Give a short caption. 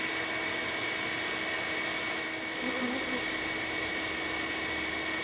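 Bee vacuum running steadily with its hose nozzle held against a honey bee comb, sucking the bees off.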